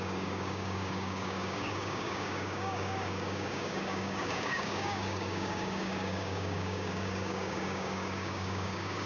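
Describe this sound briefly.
Diesel engine of a rice combine harvester bogged in paddy mud, running steadily.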